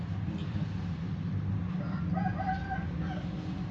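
A rooster crowing once, a single long call of about a second and a half starting halfway through, over a steady low hum.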